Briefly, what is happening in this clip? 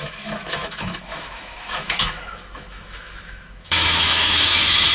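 Knocks and clatter of timber being handled.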